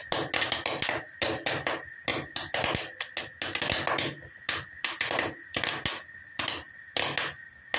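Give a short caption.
Popcorn kernels popping in a frying pan.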